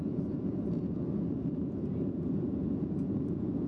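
Steady low roar of a Boeing 737-800 in flight, its CFM56-7B turbofan engines and the rushing airflow heard from inside the passenger cabin.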